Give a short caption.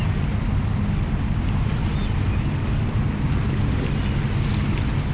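Low, steady drone of a distant engine.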